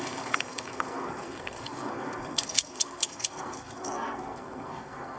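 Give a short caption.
A steady outdoor rumble.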